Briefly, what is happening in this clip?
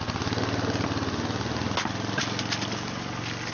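An axe splitting firewood on a chopping block.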